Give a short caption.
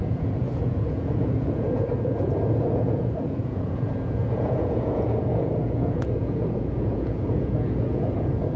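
Taipei Metro high-capacity steel-wheel train heard from inside the car while running at speed: a steady rumble of steel wheels on rail with motor hum.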